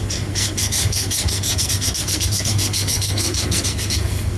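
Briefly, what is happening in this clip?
Felt-tip marker scrubbing on paper.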